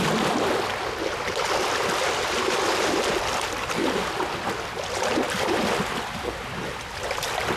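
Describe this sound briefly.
Water gurgling and splashing in an uneven run of small splashes, like water lapping or a shallow stream.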